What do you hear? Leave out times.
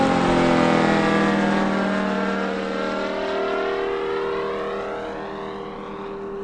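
Moki 250 five-cylinder radial engine of a large-scale RC Lavochkin La-7 warbird on a low flyby.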